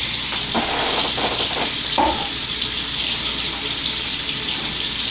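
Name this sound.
water tap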